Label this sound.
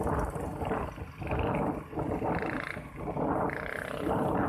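wind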